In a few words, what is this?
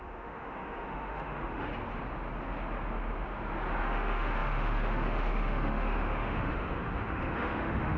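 traffic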